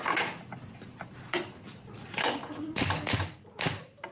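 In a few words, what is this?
nail gun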